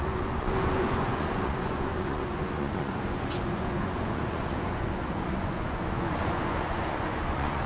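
City street ambience: a steady rumble of traffic, with a faint steady hum through the first half and one light click about three and a half seconds in.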